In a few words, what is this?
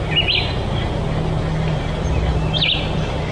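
bird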